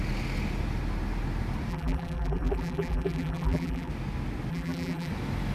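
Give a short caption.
Steady engine and tyre noise of a songthaew pickup-truck taxi, heard from on board as it drives along a highway.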